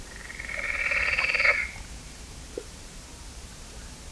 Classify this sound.
Soundscapes > Nature